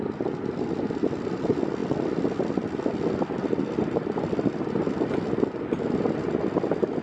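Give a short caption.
An 8-blade Mondial 40 cm 140 W fan running on its lowest speed, its airflow making a steady rush close to the microphone.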